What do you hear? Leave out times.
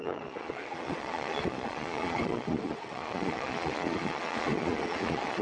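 Train running at speed along the track, the wheels clattering steadily over the rails in a dense rushing rumble, while a container freight train passes on the next track.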